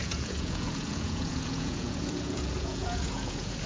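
Steady sizzling hiss of curry goat boiling in an aluminium pot and chicken in a frying pan over an open wood fire. A metal ladle clinks sharply against the pot about a third of a second in and then stirs the curry.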